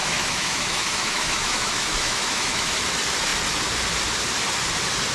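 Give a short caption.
Steady rush of water from a waterfall on a mountain river.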